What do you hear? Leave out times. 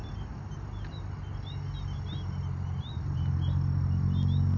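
Small birds chirping over and over in quick short notes, with a faint steady high insect-like tone.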